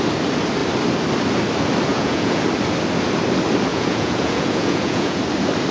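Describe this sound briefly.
Waterfall and whitewater rapids pouring over rock: a steady, loud rush of water.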